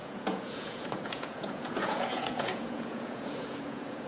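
Plastic pry tools clicking and scraping against the top edge of a Dell Inspiron N5110 laptop keyboard as its retaining clips are worked loose. There is one sharp click about half a second in, then a run of lighter clicks with a brief scrape around the middle.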